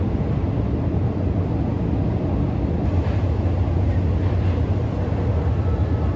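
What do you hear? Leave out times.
Inside a moving metro train car: a steady rumble and rolling noise with a strong low hum.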